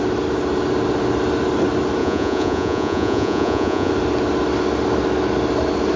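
Steady droning hum of a running machine, even and unchanging, with a faint tap about one and a half seconds in.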